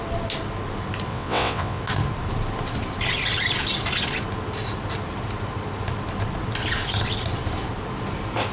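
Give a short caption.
Small clicks and ticks of a screwdriver and screws being worked out of a laptop's hard-drive mounting.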